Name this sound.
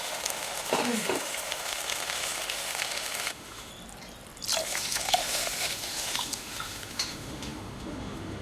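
liquid pouring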